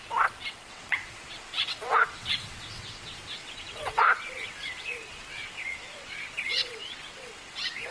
Wyspa Sobieszewska, Gdańsk, Poland - Frogs
Żaby. rec Rafał Kołacki
24 August 2016